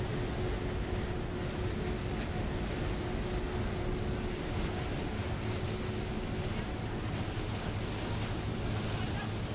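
Wind buffeting the microphone on the open deck of the Staten Island ferry, over the rush of its churning wake and the steady hum of its engines.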